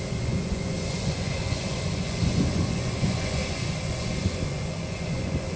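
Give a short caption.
The IAE V2500 jet engines of an Airbus A320-232 whine at taxi power as the airliner taxis.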